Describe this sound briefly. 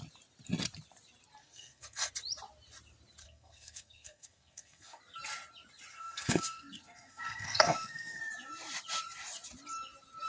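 Birds chirping and calling.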